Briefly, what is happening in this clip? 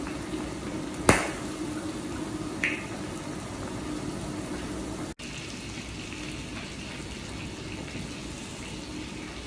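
Electric hot pot's broth simmering faintly and steadily.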